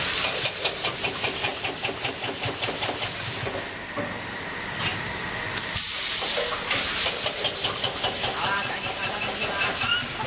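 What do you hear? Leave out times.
Tobacco packing machine running, with rapid steady mechanical clicking.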